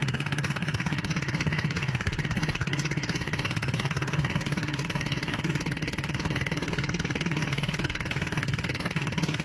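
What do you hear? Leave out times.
Tow boat's engine running steadily under load while pulling a banana boat across the water.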